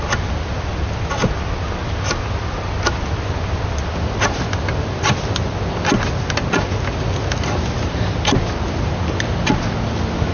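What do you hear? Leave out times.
A knife whittling a wooden branch.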